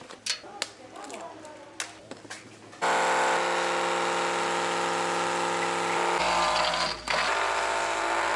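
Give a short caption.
Kitchen handling clicks.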